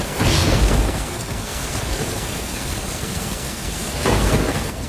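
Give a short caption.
Thunderstorm ambience.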